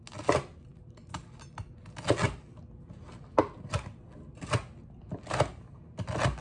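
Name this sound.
kitchen utensil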